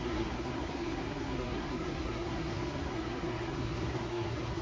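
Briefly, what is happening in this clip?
Steady mechanical hum with a constant pitched tone over low rumble and hiss, unchanging throughout.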